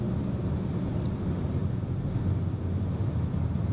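Steady low rumble of a car running, heard from inside its cabin: engine and road noise with no distinct events.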